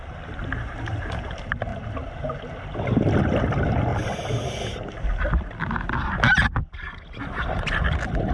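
Scuba diver breathing through a regulator underwater: exhaled bubbles rumble and gurgle past the microphone, with one short hiss of an inhale about four seconds in.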